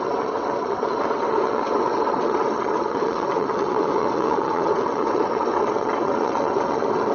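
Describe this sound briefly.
Ultra Dura Plus tabletop wet grinder running, its motor turning two grinding stones in a cylindrical steel drum.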